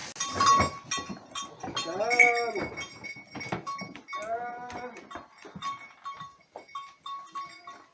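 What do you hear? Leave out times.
Goats bleating in a wooden barn.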